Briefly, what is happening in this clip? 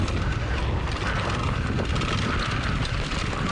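Wind buffeting the microphone as a mountain bike rolls fast down a dirt forest trail, with the tyres rumbling on the ground and the bike rattling and knocking over bumps.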